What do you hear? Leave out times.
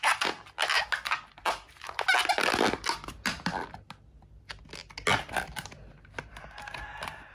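Inflated latex modelling balloon squeaking and creaking as it is twisted into bubbles, with rubbery rasps and crackles in irregular bursts.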